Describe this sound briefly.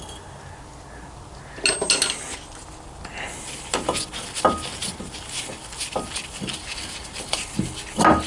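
Light, scattered metallic clinks and knocks of a MK1 VW Rabbit front brake rotor being set onto the wheel hub and its retaining screw turned in with a screwdriver.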